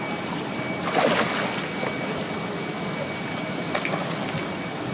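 Steady low background hum with a faint high whine. About a second in there is a brief rush of noise, and near four seconds a short click.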